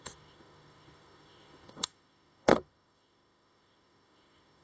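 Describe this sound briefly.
Zippo lighter being worked to light a cigarette: a few light clicks.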